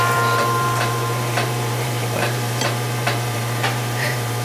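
Steady low hum with faint light ticks repeating about twice a second.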